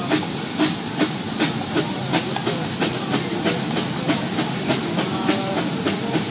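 Steam traction engine running under load on a belt-driven dynamometer for a brake horsepower test: a steady steam hiss with sharp, regular beats about three a second.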